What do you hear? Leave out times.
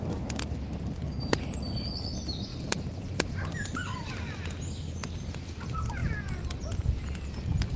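Open wood fire burning, with a steady low rush and scattered sharp crackles and pops. Birds chirp now and then in the background.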